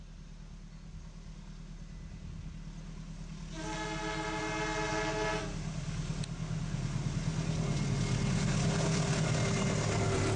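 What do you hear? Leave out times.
A General Electric diesel-electric locomotive hauling a passenger train approaches.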